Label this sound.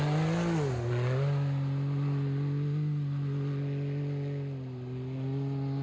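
UTV engine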